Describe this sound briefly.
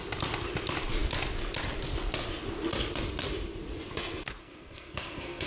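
Paintball markers firing in a firefight: a run of sharp pops, some loud and close, others fainter.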